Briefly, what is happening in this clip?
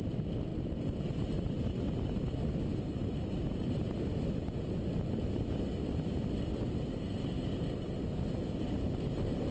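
A car driving along a paved road: a steady low rumble of engine, tyre and wind noise that holds even throughout.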